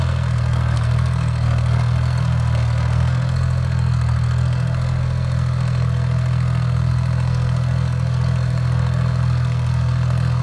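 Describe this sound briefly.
Link-Belt LS-78 crawler crane's engine running steadily.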